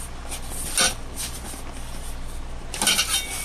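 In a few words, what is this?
gardening tools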